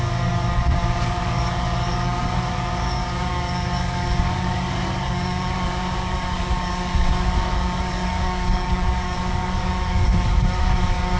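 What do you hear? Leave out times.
Camera drone hovering overhead.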